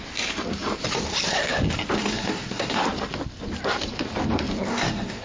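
Plastic water pipe being pushed and pulled through a hole and along a trench, with irregular scrapes, scuffs and clicks as it rubs on brick, rubble and soil and is handled.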